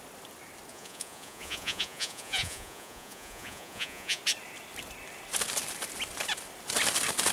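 Scratchy rustling and handling noise as a freshly netted bird is pushed into a mesh cloth bag. Short scattered rustles run through the middle and grow louder and denser near the end.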